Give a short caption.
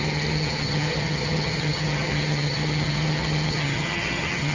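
Syma X5C quadcopter's small brushed motors and propellers whining loudly, picked up by its onboard camera microphone, with the pitch wavering up and down as the throttle changes.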